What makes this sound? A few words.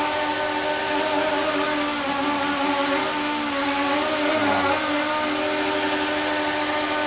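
propeller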